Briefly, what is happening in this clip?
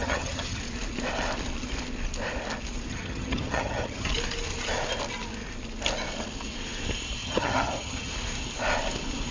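Mountain bike rolling fast over a rough dirt singletrack: tyres on dirt and fallen leaves.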